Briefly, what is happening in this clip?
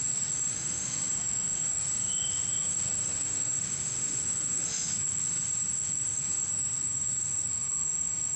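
A steady, high-pitched insect drone over a low background rumble, with a couple of faint clicks.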